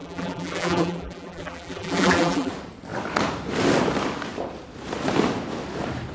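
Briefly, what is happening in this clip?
Sheets of paper rustling and crumpling as hands work them inside a hessian sack, in irregular swishes.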